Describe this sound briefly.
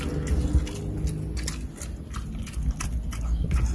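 Dog chewing a dried pig ear, with repeated crunches and clicks of teeth on the hard treat.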